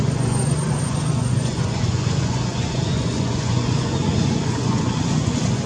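Steady background noise: a constant low hum under an even hiss, with no distinct events.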